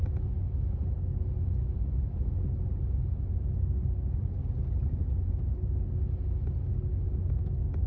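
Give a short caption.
Steady low engine and road rumble heard from inside a vehicle cruising on a highway, with a faint steady hum above it.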